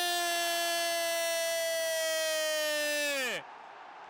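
A football commentator's long, held goal shout: one loud sustained note of about three and a half seconds that sags slightly and then drops away sharply. Stadium crowd noise continues underneath.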